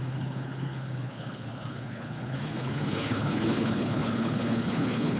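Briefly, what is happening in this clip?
Zenair 601 light aircraft's engine and propeller heard from inside the cockpit while it rolls on the ground.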